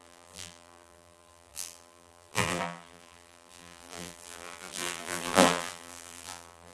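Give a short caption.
Cardboard shipping box being opened by hand.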